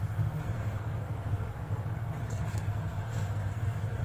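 A steady low rumble, with a few faint light clicks about two and a half to three and a half seconds in as mushrooms are dropped into the pot of stock.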